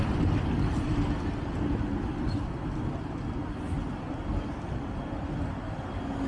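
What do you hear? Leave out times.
Hong Kong double-decker electric tram running along the street, a steady rumble and rattle of the car on its rails mixed with road traffic.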